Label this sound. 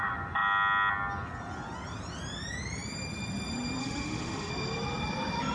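light-rail train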